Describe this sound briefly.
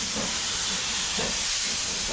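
Two narrow-gauge steam tank locomotives double-heading a departing train, with a loud hiss of steam from the open cylinder drain cocks over a rhythm of exhaust chuffs as they pull away.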